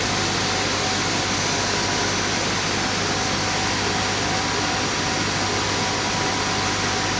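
Backwash water from a turbine condenser gushing and spraying out of the pipework and pouring into a trench: a steady rushing noise, with a faint, steady machinery hum under it.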